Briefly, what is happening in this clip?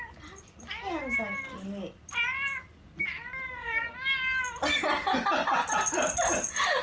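Domestic cat meowing over and over, each cry rising and falling in pitch.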